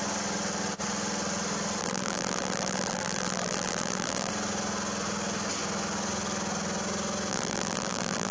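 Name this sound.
lawn tractor engine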